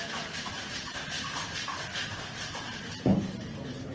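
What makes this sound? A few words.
cocktail shaker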